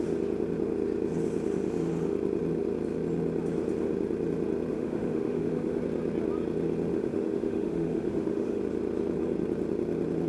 day of champions ... silverstone ... pit lane walkabout ... rode lavaliers clipped to hat to ls 11 ...